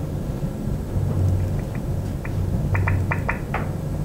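A run of about nine short, high blips, spaced a fraction of a second apart and growing louder from about halfway in: a laptop's volume-change feedback sound as the volume is stepped up key by key. A low steady hum lies beneath.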